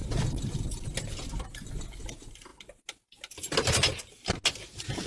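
Police patrol car driving over rough grass, a loud low rumble in the cabin that fades out as the car stops about three seconds in. A few sharp knocks and clatters follow near the end.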